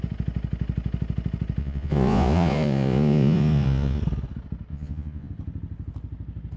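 Honda CRF300L Rally's single-cylinder four-stroke engine idling through an aftermarket MotoX exhaust with the baffle removed. About two seconds in it is snapped open to high revs, then falls back to idle over about two seconds. The rev peak reads 99.5 dB at 2 m.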